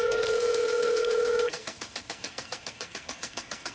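Telephone ringback tone, heard as the call rings out at the other end: one steady ring about two seconds long that then stops.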